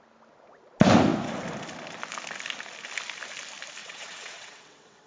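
A large firecracker exploding in a shallow pond: one sharp bang about a second in, followed by a few seconds of crackling spatter as the thrown-up water falls back, fading out.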